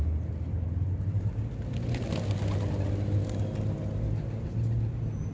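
Steady low rumble of road traffic, busier for a second or so near the middle.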